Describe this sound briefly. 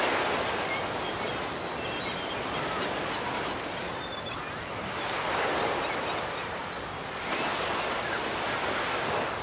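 Surf washing onto a beach, the wash rising and falling in slow swells.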